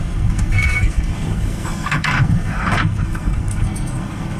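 Fishing boat's engine running with a steady low drone, with a few short clicks and rattles from tackle being handled about a half, one and a half and two and a half seconds in.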